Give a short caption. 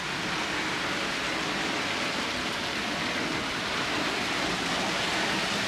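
Spouting hot spring jetting steam and boiling water from its well tower, a loud steady rushing hiss with water splashing.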